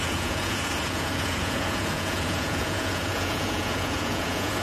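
Truck engine running steadily with a low hum, heard from inside the cab while the truck drives along.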